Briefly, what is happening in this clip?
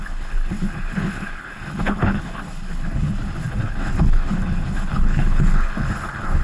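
Water sloshing and slapping against a sea kayak's hull, picked up by a camera on its front deck, with wind buffeting the microphone in an uneven low rumble and many short knocks.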